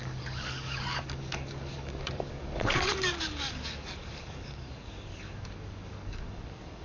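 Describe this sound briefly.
Handling noise from a baitcasting rod and reel as a topwater lure is worked back: faint clicks and rustles.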